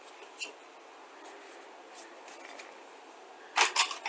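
Light scratching and faint ticks of small objects being handled on a work table, then a short burst of louder clicks and rattles near the end.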